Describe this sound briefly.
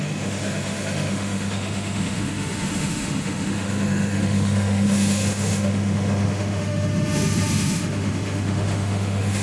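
DTF film printer with its automatic powder shaker running: a steady low machine hum under an even hiss.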